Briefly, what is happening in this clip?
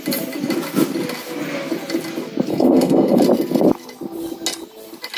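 Small metallic clicks and scrapes as nuts are fitted by hand onto the studs of a wheel spacer on a car's front hub, over a steady workshop hum.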